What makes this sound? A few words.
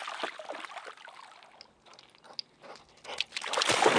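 dog splashing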